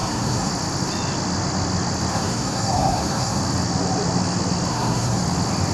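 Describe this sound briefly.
Steady high-pitched chorus of insects such as crickets trilling without a break.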